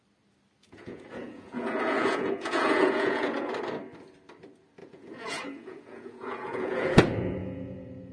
Sound effects > Objects / House appliances
Opening and closing the bunk of my squeaky dorm bed.